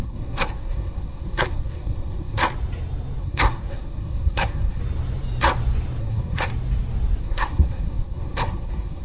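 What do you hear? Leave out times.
A clock ticking steadily and evenly over a low steady hum.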